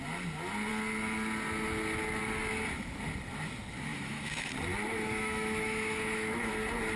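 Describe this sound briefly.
Jet ski engine running at speed, its pitch climbing, holding and dropping back over and over as the throttle is worked, over the rushing hiss of water and spray off the hull.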